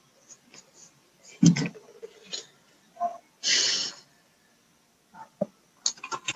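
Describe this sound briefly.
Marker pen drawing lines on a whiteboard.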